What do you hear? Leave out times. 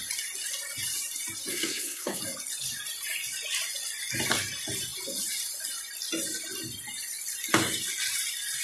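Chicken curry simmering and sizzling in a pan.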